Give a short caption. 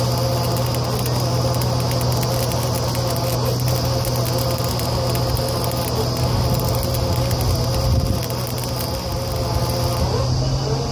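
Truck-mounted borewell drilling rig running steadily with a low hum.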